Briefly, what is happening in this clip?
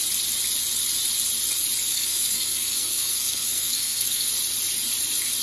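Bathroom faucet running steadily into a sink, the water splashing over hands that are rinsing a lathered badger shaving brush.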